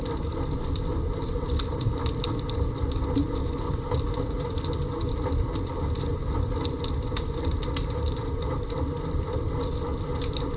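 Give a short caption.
Underwater sound picked up by a submerged camera: a steady mechanical hum with a low rumble and a few held tones, under a constant crackle of small sharp clicks.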